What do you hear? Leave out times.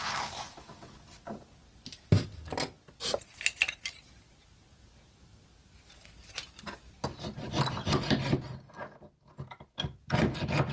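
A hand file rasping a dark wooden knife-handle block in several bouts of back-and-forth strokes, shaping the drilled hole for the blade's tang.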